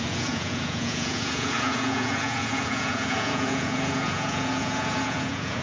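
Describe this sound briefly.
An engine running steadily, a constant, unchanging drone.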